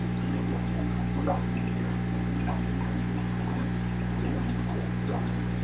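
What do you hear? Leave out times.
Aquarium water circulation: water trickling and pouring over a steady low pump hum.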